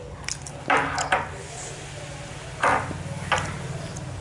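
Close-up chewing of a homemade fried-chicken burger, with four sharp crunches or clicks: two about a second in and two around three seconds in.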